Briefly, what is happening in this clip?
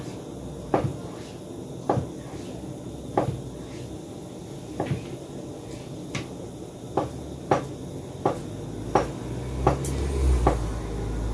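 Knife chopping food on a cutting board.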